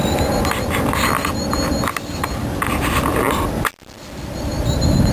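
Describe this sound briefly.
Common chiffchaff singing its repeated short, even notes over a low rumble.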